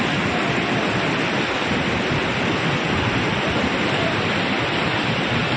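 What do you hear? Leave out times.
Fast-flowing floodwater rushing across a road: a steady, even sound of rushing water.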